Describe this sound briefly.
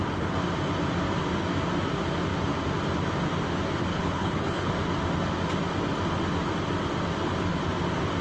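A boat's engine running steadily: a constant low hum under a loud, even mechanical noise.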